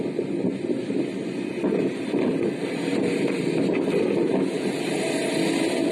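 Road and engine rumble inside a moving car, with heavy trucks travelling close behind, broken by a few short knocks. A steady low tone comes in about five seconds in.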